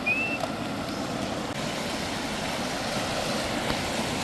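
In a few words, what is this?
frying fish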